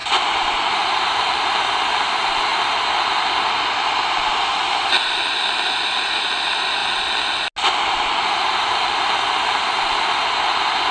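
Steady static-like hiss that cuts out for an instant about seven and a half seconds in.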